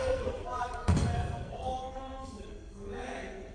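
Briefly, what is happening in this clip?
A basketball bouncing on a hardwood gym floor, a few separate thuds, with voices talking over it in the echo of a large gym.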